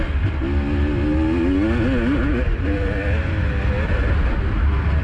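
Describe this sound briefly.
1985 Honda CR250R's single-cylinder two-stroke engine revving hard under motocross race load, its pitch climbing and dropping again and again as the throttle is worked and gears change.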